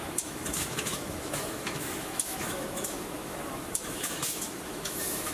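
Car-body assembly line machinery: a steady industrial din with frequent sharp metallic clicks and clanks and a couple of short hisses.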